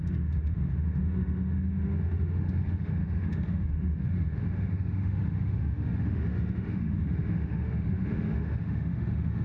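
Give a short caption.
Toyota Corolla GT rally car's engine running hard on a stage, heard from inside the cockpit, its revs rising and falling through the gears over steady tyre and road noise.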